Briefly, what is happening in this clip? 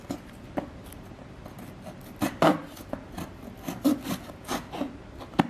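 Serrated knife sawing and scraping at a flash drive's plastic blister packaging, with irregular clicks and crackles of handled plastic.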